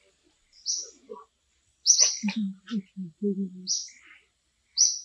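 Birds chirping, short high calls repeating about once a second, with a brief run of low, pulsed vocal sounds around the middle.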